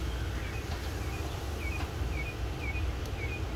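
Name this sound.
bird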